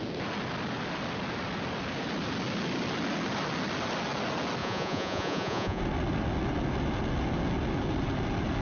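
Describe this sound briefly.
Soyuz-2 rocket's first-stage engines at liftoff.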